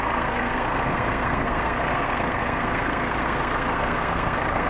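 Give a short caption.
Massey Ferguson 5445 tractor's four-cylinder diesel engine idling steadily.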